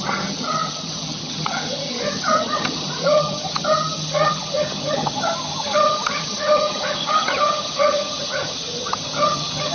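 Pack of hunting dogs barking and yelping, many short barks overlapping one after another; near the end one longer drawn-out cry.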